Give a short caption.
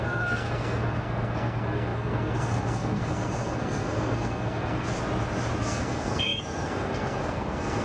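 Steady roar of a Boeing 767-300's jet engines heard across the airfield as it holds on the runway.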